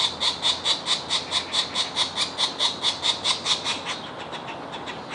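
Green woodpecker nestlings in the nest hole begging for food: a rapid, even chatter of sharp high notes, about six or seven a second. It fades and stops about four seconds in.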